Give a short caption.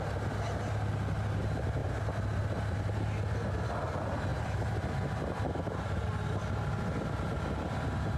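Motorboat engine running steadily at speed, a constant low drone, mixed with the rush of the hull through the water and wind.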